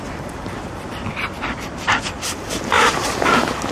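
Golden retriever panting: a run of short breaths, the loudest about three seconds in.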